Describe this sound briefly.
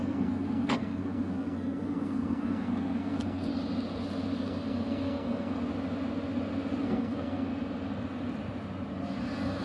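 Hyundai Robex 215L crawler excavator's diesel engine running steadily under load while it digs heavy mud, with a few sharp knocks from the working machine.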